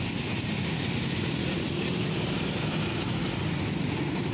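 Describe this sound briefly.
Steady engine and road noise of dense motorcycle, car and bus traffic heard from a moving motorcycle.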